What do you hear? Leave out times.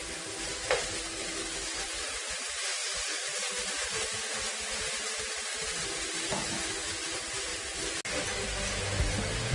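Steak searing in hot oil in a frying pan: a steady sizzle, with the scrape of a metal spoon as the pieces are turned.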